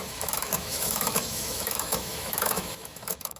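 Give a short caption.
Ratchet wrench with an Allen bit clicking in short uneven runs as a condenser's suction-side service valve is wound fully open, letting the pre-charged refrigerant into the lines.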